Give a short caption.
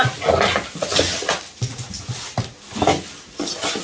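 Rustling and handling of paper wrapping and cardboard as small items are taken out of a large box, in short scattered bursts, with low voices now and then.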